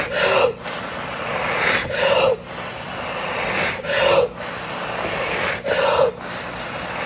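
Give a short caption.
A person blowing hard through the mouth onto wet acrylic pour paint to push it out into a bloom.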